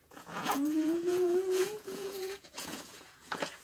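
A girl humming one long note that slowly rises in pitch, with a few short rustles and knocks of movement around it.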